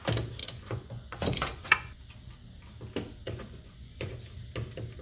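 Socket ratchet clicking in short, irregular bursts as a loosened 13 mm bolt is backed out, with light metallic taps in between.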